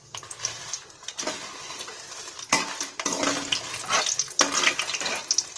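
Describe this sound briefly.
Dried red chillies frying in hot oil in a metal pan, sizzling steadily, with frequent scrapes and clicks of a metal slotted spoon stirring them against the pan.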